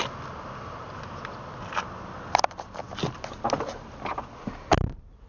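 Handling noises: scattered clicks, scrapes and rustles as someone moves into a car's seat, over a steady outdoor background hum. A single low thump about five seconds in, after which the outside hum drops away and it goes quiet.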